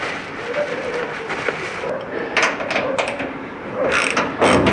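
A ratchet spanner clicking as bolts are undone from a machine's side panel. There are a few sharp metallic clicks after about two and a half seconds, louder near the end.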